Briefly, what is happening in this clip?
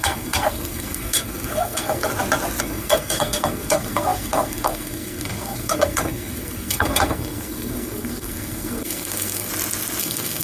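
An oats chilla frying in oil in a nonstick pan, with a steady sizzle throughout.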